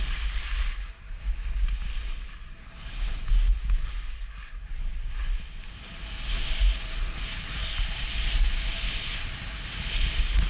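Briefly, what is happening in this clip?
Skis carving turns at speed on groomed snow.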